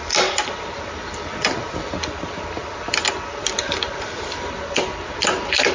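Metal clicks and taps of the bobbin case being unlatched and the large bobbin handled in the hook of a Cowboy 105 cylinder-arm sewing machine. A sharp click comes about a third of a second in, lighter clicks are scattered through, and a quick cluster of clicks comes near the end.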